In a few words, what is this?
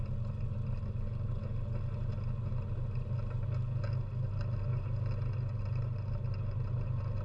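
ATV engine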